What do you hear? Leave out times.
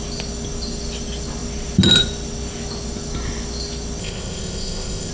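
Steady insect chorus with high, held chirring tones.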